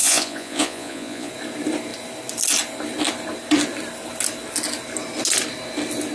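Crisp crunches of a fried sardine being bitten off its backbone: about seven short, sharp crunches spread over several seconds, with soft chewing between.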